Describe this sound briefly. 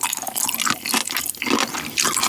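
Close-miked eating of pork belly kimchi stew: wet chewing and slurping of spoonfuls of broth, with the spoon scooping in the bowl.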